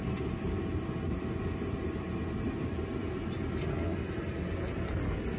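A steady low mechanical hum, with a few faint light clicks of metal hardware as bolts are fitted into the exhaust flange.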